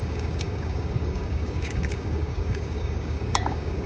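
Eggs tapped and cracked against the rim of a glass bowl: a few light clinks, the sharpest about three and a half seconds in, over a steady low background rumble.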